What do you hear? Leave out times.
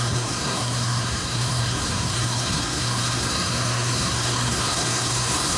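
Commercial 8-quart stand mixer running steadily at high speed, its wire whisk whipping egg whites in a stainless steel bowl.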